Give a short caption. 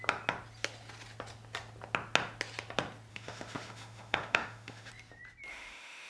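Electric mini food processor (chopper) running steadily with a high whine, cutting butter into flour and cocoa for cookie dough.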